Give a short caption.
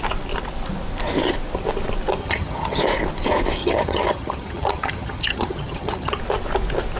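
Close-miked mouth sounds of a person eating spicy stir-fried squid and pork belly with glass noodles: chewing and biting, with many short clicks.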